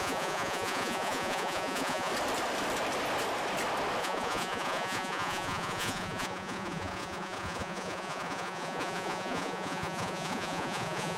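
Narrow-gauge steam train running, with loud steady rumble and rapid clicks of wheels over rail joints. About six seconds in, the sound turns duller as its highest sounds drop away.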